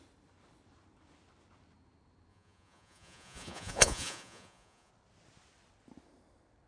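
A golf driver swung at full speed: a rising swish of the club through the downswing, then the single sharp crack of the driver face striking the ball just under four seconds in.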